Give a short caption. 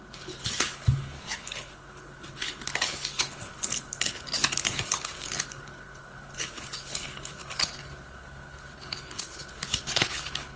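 Toy packaging being handled by hand: irregular rustling and crinkling of plastic and card, with a few sharp clicks between stretches of quiet.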